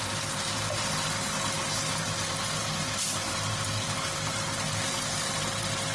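Mirin-marinated silver flounder fillets sizzling in a frying pan over a steady low hum, with a small click of the tongs about a second in and a short crackle a little after three seconds.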